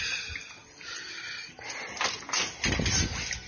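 A house door being opened and shut: a rushing noise at first, then a few sharp clicks and a cluster of low thumps about two and a half seconds in.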